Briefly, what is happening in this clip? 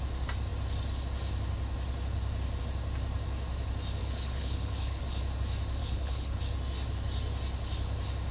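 Scania P410 XT truck's 13-litre six-cylinder diesel engine idling steadily with a loud low hum.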